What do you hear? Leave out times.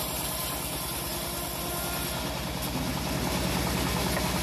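Homemade band sawmill running steadily while its blade rips teak into planks.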